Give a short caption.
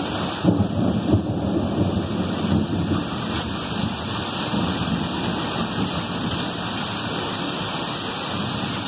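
Heavy thunderstorm rain pouring steadily.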